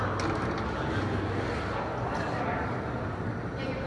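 Indoor public-space ambience: indistinct background voices over a steady low hum.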